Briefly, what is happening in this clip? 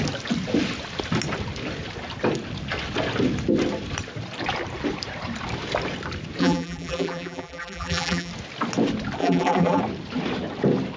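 Mullet net being hauled into a small boat: irregular knocks and clatters against the boat over a background of water and wind noise, with no engine running.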